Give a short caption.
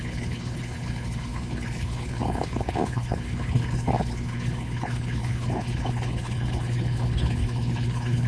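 Water trickling and splashing in a paludarium's pumped waterfall, over a steady low hum.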